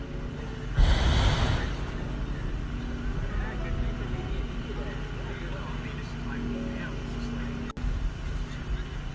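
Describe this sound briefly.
Street ambience: a steady low rumble of traffic.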